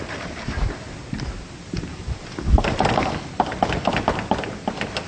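Computer keyboard being typed on: quick, irregular key clicks, sparse at first and coming several a second from about halfway through, as code is typed in.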